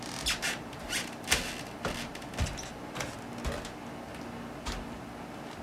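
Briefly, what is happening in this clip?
Paintbrush working paint onto a stretched canvas.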